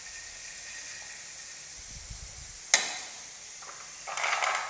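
Cornflour-coated sweet corn kernels frying in oil, a faint steady sizzle, with one sharp metal clink of the slotted skimmer about three seconds in. Near the end a short rustling burst as the skimmer tips the fried corn onto paper towel.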